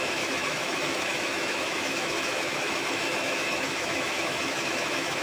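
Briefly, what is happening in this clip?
Electric hand mixer running at a steady speed, whipping a bowl of eggs and sugar.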